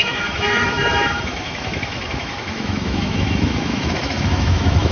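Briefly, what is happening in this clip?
Busy street traffic with vehicle horns.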